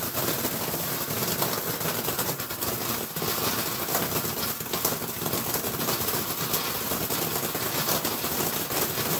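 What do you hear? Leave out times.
Top Gun cone firework fountain burning, spraying sparks with a steady hiss and dense crackle.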